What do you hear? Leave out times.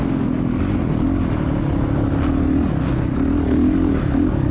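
Onboard sound of a 2019 Honda CRF450 dirt bike's single-cylinder four-stroke engine at racing speed on a motocross track, revving up and down with short drops in pitch as the rider shifts and shuts the throttle.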